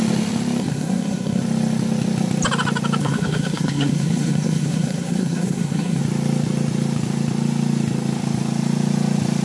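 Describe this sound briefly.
SYM motorcycle's single-cylinder four-stroke engine catching on the kick-start and running at idle through a newly fitted aftermarket muffler.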